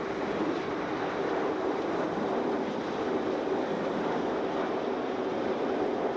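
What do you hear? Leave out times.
Steam locomotive R 707, a Victorian Railways R class 4-6-4, running at speed, heard from inside the cab as a steady, loud mechanical roar.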